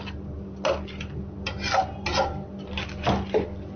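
A spatula stirring and scraping thick rice and seafood in a metal wok, in short irregular strokes against the pan.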